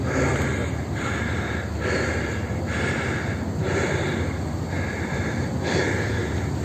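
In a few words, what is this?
breathing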